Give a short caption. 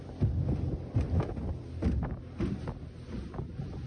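Open aluminium boat under way through rough river rapids: heavy wind buffeting on the microphone over the rush of water, with irregular thumps as the hull hits the waves.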